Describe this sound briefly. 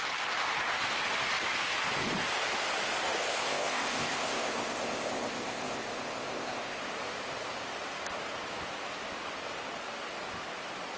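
Cars driving slowly through a flooded street, their tyres churning and splashing through standing water in a steady rushing hiss.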